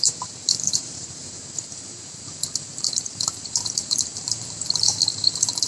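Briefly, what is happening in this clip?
Water from a small homemade fountain falling in thin streams from holes in a plastic box into a tub of water below, dripping and splashing.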